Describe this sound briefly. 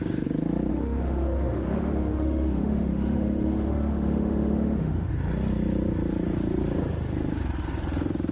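Dirt bike engine running close up under constantly changing throttle, its note rising and falling.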